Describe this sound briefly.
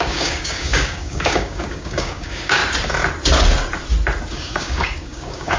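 Hand screwdriver turning a screw into the plastic steering column of a kids' ride-on toy ATV: irregular clicks, creaks and rubbing of the plastic parts as the screw is driven tight.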